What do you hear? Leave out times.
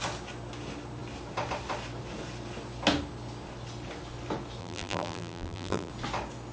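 Scattered light clicks, taps and rustles of hand work on decoupage tissue paper and tools, over a steady low hum.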